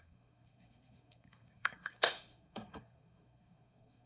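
Handling of a pressed-powder highlighter compact and swatching it: a sharp click at the start, then a few clicks and taps about two seconds in, the loudest near the middle, followed by softer knocks, with faint rubbing between them.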